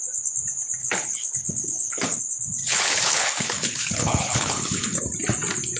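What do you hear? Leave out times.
Plastic bags rustling and goods knocking as they are packed into a plastic crate.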